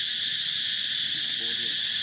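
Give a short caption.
Steady, high-pitched chorus of forest insects droning at an even level without a break.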